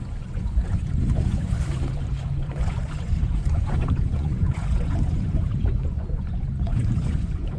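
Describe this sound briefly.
Wind on the microphone: a steady low rumble.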